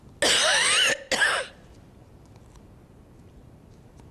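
A person coughing twice: a harsh, loud cough about half a second in, followed right after by a shorter one.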